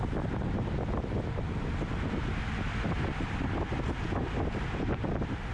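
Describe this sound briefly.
Wind rushing over an action camera's microphone on a bicycle riding at about 25 mph, with a deep, steady rumble of road and tyre noise underneath.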